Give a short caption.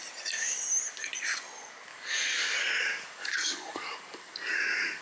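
A sleepy man whispering the time, with soft mouth clicks.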